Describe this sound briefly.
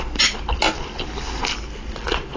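Close-miked mouth sounds of eating: chewing a mouthful of rice and sausage, with crisp crunches from biting into fresh cucumber.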